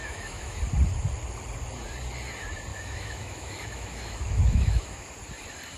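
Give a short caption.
Riverside outdoor ambience: faint, scattered chirping of small wildlife over low rumbling thumps on the microphone.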